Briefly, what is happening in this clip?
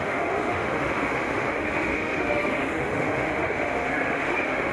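Steady rolling noise of a long intermodal freight train's container wagons passing on a rail bridge: steel wheels running on the rails.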